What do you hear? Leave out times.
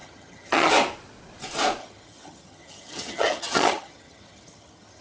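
Chef's knife rough-chopping cooked chicken breast on a cutting board: irregular knocks of the blade on the board, some in quick pairs.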